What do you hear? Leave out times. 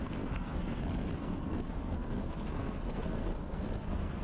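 Steady wind noise rushing over the microphone of a camera on a moving bicycle.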